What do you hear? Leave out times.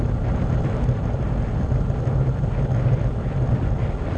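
Wind rushing over the microphone of a camera on a bicycle coasting fast downhill on a paved mountain road: a loud, steady low rumble.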